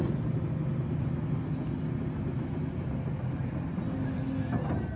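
Hidromek 310 tracked excavator's diesel engine running steadily as the boom and bucket work the ground, with a brief higher whine near the end.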